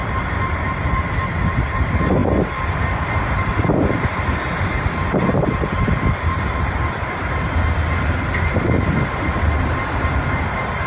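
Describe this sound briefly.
Diesel freight locomotive rolling slowly over pointwork, its engine rumbling steadily under a thin steady whine.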